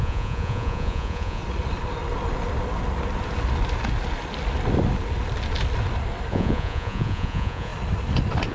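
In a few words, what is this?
wind noise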